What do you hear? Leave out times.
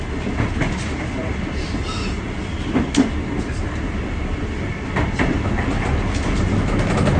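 Sotetsu 8000 series electric train running at speed, heard from inside the car: a steady rumble of wheels on rail with scattered rail-joint clicks.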